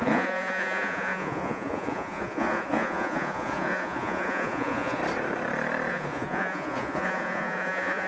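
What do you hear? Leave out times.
Dirt bike engine running on a rocky single-track trail, its revs rising and falling constantly, with scattered sharp knocks and rattles as the bike goes over rocks and roots.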